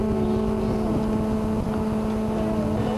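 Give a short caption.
Outdoor rustling and wind noise on the microphone.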